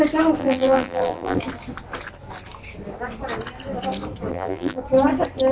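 Mostly quiet voices talking, with scattered small clicks and rustles of things being handled at a shop counter.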